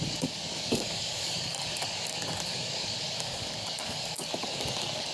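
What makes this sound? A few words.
hand tools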